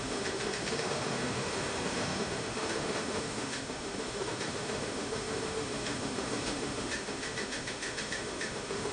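Volvo 850 T5's turbocharged inline five-cylinder engine running steadily, heard from the open engine bay as an even drone with a hiss over it.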